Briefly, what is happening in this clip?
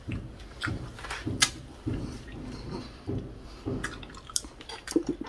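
Chewing of stir-fried pork cartilage, with scattered sharp crunches and clicks between softer mouth sounds.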